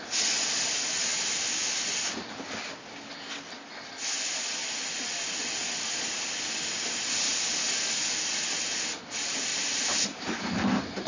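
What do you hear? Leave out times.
Airbrush spraying paint: a steady hiss of air and paint from the nozzle, cut off and restarted as the trigger is released and pressed again.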